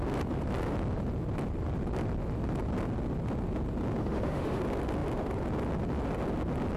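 Loud, steady wind noise buffeting the microphone on a Yamaha XT 350 riding at road speed. The motorcycle's single-cylinder four-stroke engine runs underneath.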